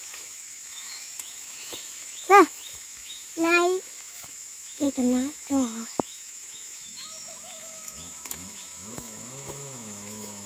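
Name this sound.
child voice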